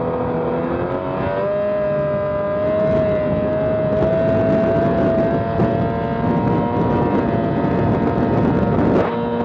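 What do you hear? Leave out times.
Yamaha 20 hp outboard motor on a small racing boat running at full throttle with a steady high whine.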